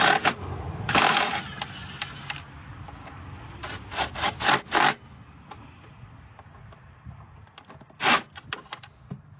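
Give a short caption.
Scattered sharp clicks and clatter of metal and plastic engine parts being handled and fitted by hand in an engine bay during reassembly.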